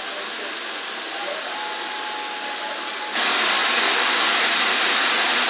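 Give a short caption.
Steam locomotive 70013 Oliver Cromwell, a BR Standard Class 7 Britannia Pacific, hissing steadily as steam escapes.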